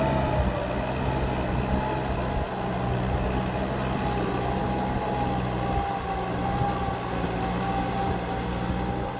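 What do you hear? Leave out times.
Kubota M9540 tractor's four-cylinder diesel engine running steadily under load, with a high whine that wavers slightly in pitch.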